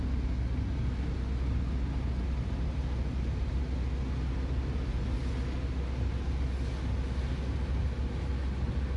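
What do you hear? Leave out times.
Steady low rumble of a car driving on a wet road, heard from inside the cabin: engine and tyres on wet pavement, even and unbroken throughout.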